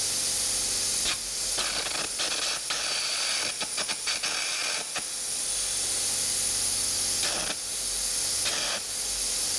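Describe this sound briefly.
Carbon-arc gouging rod cutting steel.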